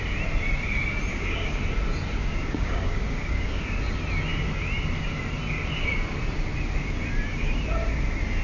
(binaural) morning sounds spreading over the city of Funchal. fantastic, liquid sounding bed of bird chirps.